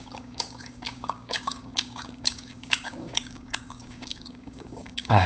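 Pizza being chewed: a run of sharp wet mouth clicks and smacks, several a second. Near the end there is a short, louder voiced sound as another bite of pizza is taken. A faint steady hum runs underneath.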